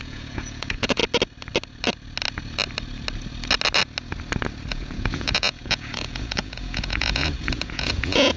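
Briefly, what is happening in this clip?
Suzuki GSX-R1000 inline-four motorcycle engine, first idling low under dense crackling and scraping noise from a faulty recording.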